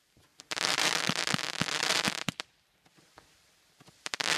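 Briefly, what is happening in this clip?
Aerial fireworks.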